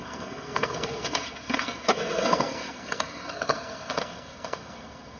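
Skateboard sounds across concrete: wheels rolling, with a series of sharp clacks and slaps of boards hitting the ground, the loudest about one and a half seconds in.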